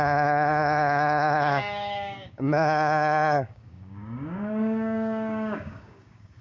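Penned goats bleating: a long, loud, quavering bleat, a quieter one, and a second loud bleat. Then comes a lower call that rises in pitch and holds for over a second.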